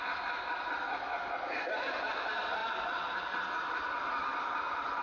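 Children's voices with laughter, a steady mass of sound from a group.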